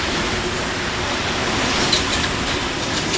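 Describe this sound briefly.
RATP MP73 rubber-tyred Métro train pulling out of the station: a rushing hiss from the tyres and running gear builds up and holds, with a rising whine from the traction motors as it gathers speed.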